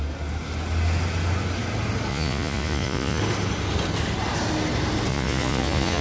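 Loaded Mitsubishi Fuso FN-series diesel dump trucks driving past in convoy, with a steady low engine drone and road noise.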